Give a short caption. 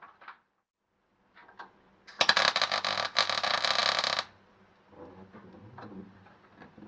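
MIG welder tacking a steel repair panel.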